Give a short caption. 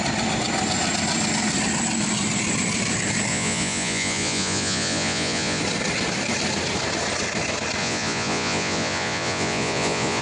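A WDM3A diesel locomotive's 16-cylinder ALCO engine runs hard as the train accelerates past.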